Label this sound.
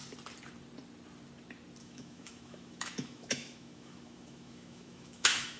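crab shell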